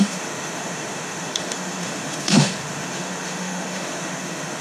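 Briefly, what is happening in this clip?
An opened charger's plastic housing and circuit board handled in the hands, giving a few short clicks and knocks.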